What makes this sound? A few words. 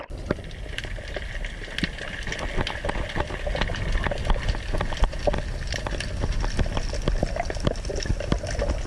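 water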